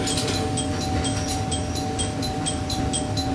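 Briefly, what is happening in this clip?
Diesel railcar rolling slowly on jointed track as it pulls in for a station stop: a steady engine hum over a low running rumble.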